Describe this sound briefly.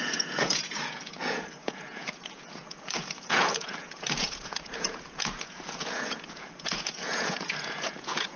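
Black Diamond ice axes striking and biting into a frozen waterfall column.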